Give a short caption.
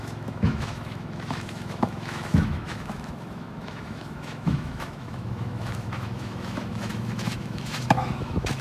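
Tennis ball being stopped and hit with rackets and bouncing on gravel during a slow rally.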